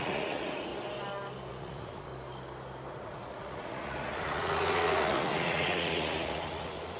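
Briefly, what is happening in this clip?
Heavy diesel trucks in a convoy passing one after another, the engine and tyre noise swelling and fading with each pass.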